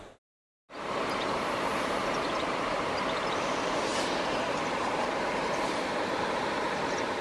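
River water rushing steadily over rocks, an even noise with no distinct events. It fades in after a brief silent gap about half a second in and fades out near the end.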